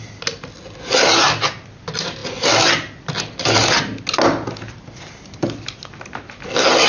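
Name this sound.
hand scraping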